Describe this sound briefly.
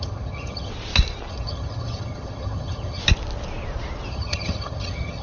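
Pickaxe blows into hard clay soil.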